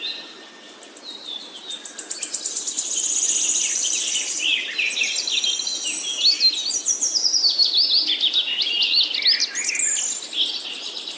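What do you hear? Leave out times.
Many small birds chirping and twittering together in a dense, overlapping chorus of quick high notes.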